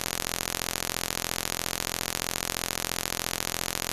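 Steady static hiss, strongest in the treble, pulsing quickly and evenly several times a second.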